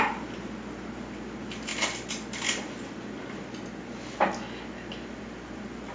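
Kitchen knife cutting through carrot stems and tips and striking a wooden cutting board: about four separate knocks, the loudest one just after the start, over a faint steady hum.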